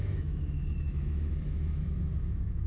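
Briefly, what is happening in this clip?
Small 50cc scooter engine running under way, with heavy low wind noise on the microphone.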